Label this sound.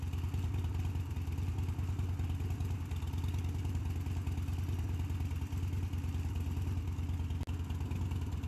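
motorcycle engine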